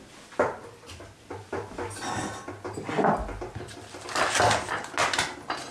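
Kitchen items being handled on a wooden worktop: a few scattered knocks and light clatters, with a low thud a little under three and a half seconds in and the loudest clacks about four and a half seconds in, as a plastic milk bottle and a glass are moved and a sachet of pudding powder is picked up.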